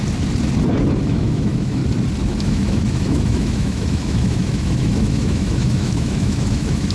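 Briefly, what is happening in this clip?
Freight train passing in heavy rain.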